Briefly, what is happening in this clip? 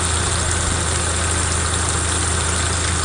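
Flowing water: a steady rushing with a low rumble underneath, unchanging throughout, with a few faint clicks.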